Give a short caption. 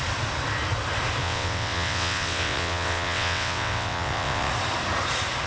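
Jet airliner's engines, loud and steady: a deep rumble with a faint high whine over it.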